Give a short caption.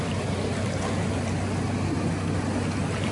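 Steady rush of a river running over rocks below a small falls.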